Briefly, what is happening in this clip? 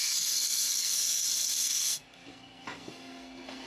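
Compressed air blowing out of an open bathroom faucet in an RV, a loud steady hiss with a spray of leftover water into a stainless steel sink: the water lines being purged with an air compressor for winterizing.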